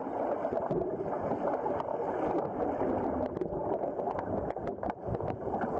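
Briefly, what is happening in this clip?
Muffled churning and gurgling of water stirred by swimmers, heard through an underwater camera housing, with many sharp clicks and knocks throughout.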